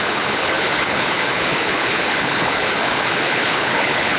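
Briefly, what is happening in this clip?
Heavy rain pouring down, a loud, dense, even hiss that holds steady throughout.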